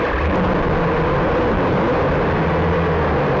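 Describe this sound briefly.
Engine and propeller noise of a low-flying aircraft heard on board: a loud, steady drone with several tones that waver up and down in pitch.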